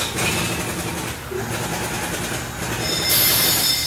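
Repair-shop background noise: a steady rumbling clatter with faint high-pitched whines, and a short loud hiss about three and a half seconds in.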